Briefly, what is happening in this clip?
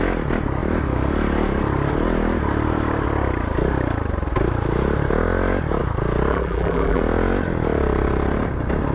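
Hero XPulse 200 dirt bike's single-cylinder engine being ridden hard off-road.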